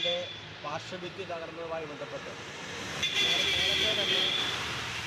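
Road traffic passing close by, a vehicle engine running, with a horn sounding for about a second around three seconds in, under a man's speech.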